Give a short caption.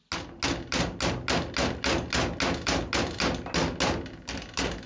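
Electric drill running in two long bursts, with a quieter steady hum between them.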